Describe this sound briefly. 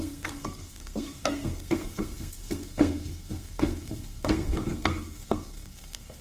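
A wooden slotted spatula stirring and scraping a spiced potato-and-onion mixture around a nonstick frying pan, with repeated irregular scrapes and taps against the pan. Hot oil sizzles steadily underneath.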